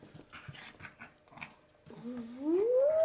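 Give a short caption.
A small dog scuffling with a toy on carpet, with light clicks and rustles.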